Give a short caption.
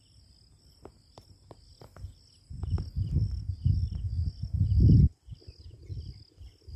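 Insects trilling steadily in a fast pulsing rhythm.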